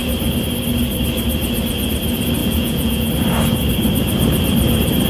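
Steady ambient drone: a low rumble under a held high tone, with a faint, fast, even pulsing high up.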